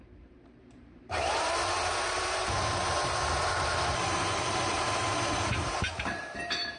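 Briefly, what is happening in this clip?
Portable band saw cutting steel.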